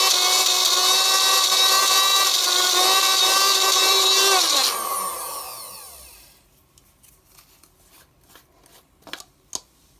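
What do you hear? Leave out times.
Small press-down electric grinder blending peanuts with milk: a few clicks as the jar is seated.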